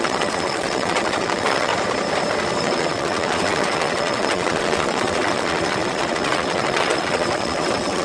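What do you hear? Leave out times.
Bell OH-58 helicopter in steady flight, heard from inside the cabin: a constant rushing engine-and-rotor noise with several fixed whining tones from its turboshaft engine, unchanging throughout.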